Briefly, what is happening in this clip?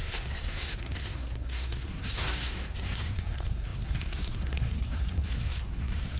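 Thin plastic bag crinkling and rustling in irregular bursts as hands handle it.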